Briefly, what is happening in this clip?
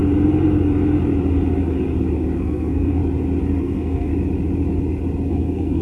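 Diesel farm tractor engine running steadily while working a rotary tiller, with a constant low hum and a steady droning tone. It grows gradually quieter as the tractor moves away.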